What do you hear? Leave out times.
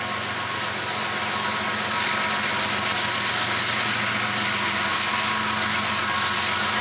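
Florida East Coast freight train led by four GE ES44C4 diesel locomotives approaching. The engines' drone and the rail noise grow gradually louder.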